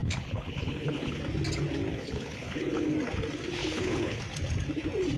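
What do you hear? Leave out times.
A flock of domestic pigeons cooing over one another without a break, with wing flutters and a few sharp clicks among them.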